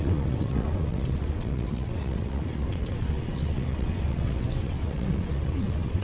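Outdoor city street ambience: a steady low rumble of traffic with wind buffeting the microphone.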